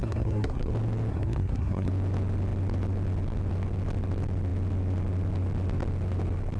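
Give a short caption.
Motorcycle engine running steadily at road speed, with wind rushing over the microphone.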